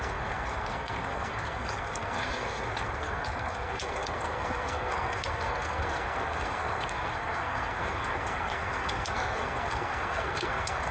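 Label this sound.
screwdriver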